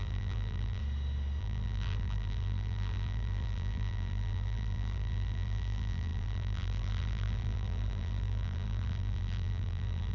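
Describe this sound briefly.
Fire apparatus diesel engine running steadily at high idle to drive the fire pump feeding the hose lines and aerial ladder, a constant low drone with a faint steady whine above it.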